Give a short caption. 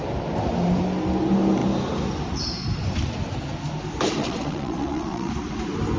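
Go-kart running at speed on an indoor track, heard from the driver's seat: a steady rush of motor and tyre noise with a low hum.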